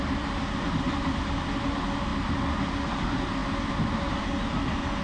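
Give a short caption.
Steady running rumble of a moving passenger train, heard from inside an air-conditioned carriage.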